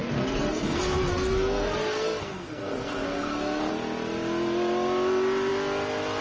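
An engine accelerating hard in two runs. Its pitch climbs for about two and a half seconds, drops sharply as at a gear change, then climbs again and starts to fade near the end.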